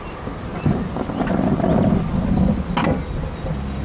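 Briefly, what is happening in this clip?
Cookware and grill handling.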